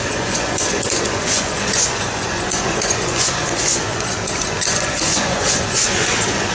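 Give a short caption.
Kyone hairdressing scissors cutting short hair along a comb at the nape.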